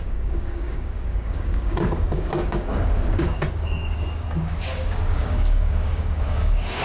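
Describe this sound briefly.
Low rumble with scattered clicks and knocks.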